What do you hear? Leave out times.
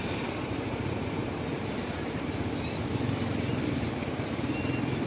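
Traffic on a rain-soaked street.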